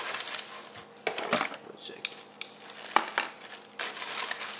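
Plastic bait bags crinkling and rustling as they are handled, with a few short knocks and clicks as items are set down on the counter.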